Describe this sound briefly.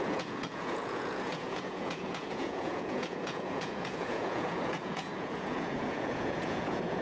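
A BR Class 101 diesel multiple unit passing close by. It grows louder as it approaches.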